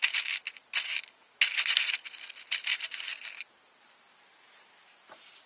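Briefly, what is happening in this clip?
Hand-work at a wooden bookbinding sewing frame: irregular wooden knocks and clacks as the frame and small items are set down on its board, with sliding and rustling between them.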